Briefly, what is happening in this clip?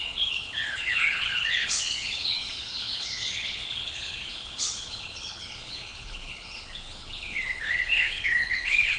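Several songbirds singing at once in a continuous chorus of overlapping chirps and warbles.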